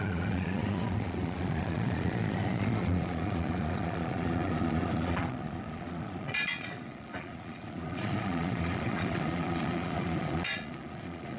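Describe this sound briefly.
Steady street noise of passing traffic.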